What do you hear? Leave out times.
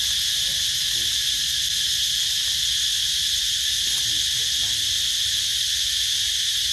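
Steady, unbroken drone of an insect chorus holding a high pitch, with a low rumble underneath.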